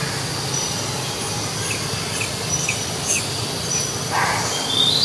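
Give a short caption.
Forest ambience.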